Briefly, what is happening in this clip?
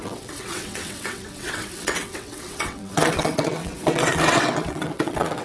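Empty aluminium drink cans clattering and knocking together as they are tipped out of a plastic bag onto a table, with the bag rustling.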